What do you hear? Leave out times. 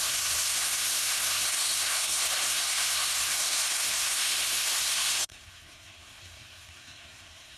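Potato and chickpea curry sizzling loudly in a metal kadai as liquid is poured in from a pot.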